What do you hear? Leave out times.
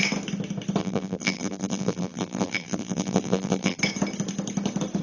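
Metal spoon beating egg yolks in a small glass bowl.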